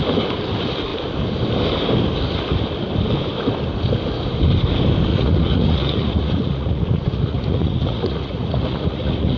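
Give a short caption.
Whitewater rapids rushing and splashing around a kayak as the paddle blades strike the water, with wind buffeting the action camera's microphone.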